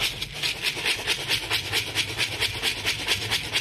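Loose pigeon feed grain (wheat with mustard, millet and other small seeds) rustling and rattling in a plastic container as it is mixed by hand, a steady rhythmic swish about six or seven times a second.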